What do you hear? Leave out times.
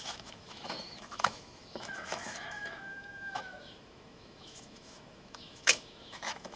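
Cardboard camera box and its inner packaging being opened and handled: a run of clicks, taps and crinkly rustles of cardboard and plastic wrap.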